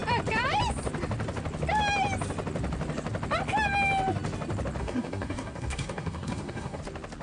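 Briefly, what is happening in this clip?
Rapid, steady chopping of a helicopter rotor sound accompanying a toy helicopter being swooped through the air. Over it, a voice gives four squeals that slide down in pitch.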